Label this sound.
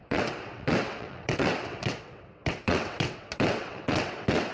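fireworks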